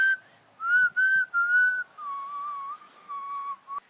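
A person whistling a short tune by mouth. One held note and two short ones, then a few lower, softer notes with a slight waver.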